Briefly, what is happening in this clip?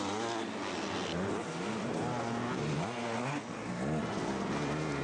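Sidecar motocross outfits racing on a dirt track, their engines revving hard and easing off as they take corners and climb. The engine pitch keeps rising and falling, with more than one machine heard at once.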